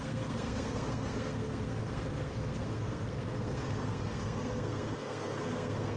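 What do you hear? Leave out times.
Jeepney's Mitsubishi 4D30 four-cylinder diesel engine running steadily under way.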